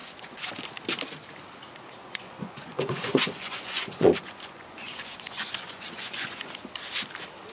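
Clatter of a Löwchen puppy tussling with a wooden push broom on deck boards: the broom head scraping and knocking on the decking, with quick scuffs and clicks throughout and a louder thump about four seconds in.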